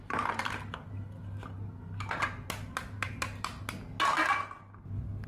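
Plastic toy knife cutting apart velcro-joined plastic toy vegetables on a plastic cutting board: a rasp as the velcro halves tear apart, then a quick run of sharp plastic clicks and taps as pieces are handled, and a second rasp about four seconds in. It goes quiet after about five seconds apart from a few faint ticks.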